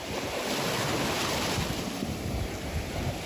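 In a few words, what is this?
waves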